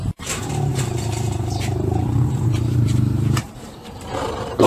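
Male lion growling: a low, steady rumble for about three seconds, then a sudden, much louder outburst near the end.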